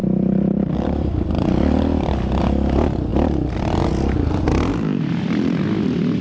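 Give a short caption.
Yamaha Raptor 700R quad's single-cylinder engine, fitted with an aftermarket exhaust, revving up and down as it is ridden over a sandy trail, with rattling and scraping from the machine.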